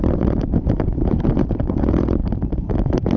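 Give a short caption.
A bike riding over a rough trail: steady wind buffeting on the microphone, mixed with constant irregular rattling and clattering from the bike and the tyres on the ground.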